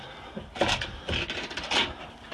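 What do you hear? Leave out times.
Scattered clicks and knocks as the lever handle and latch of a metal door are worked and the door is opened.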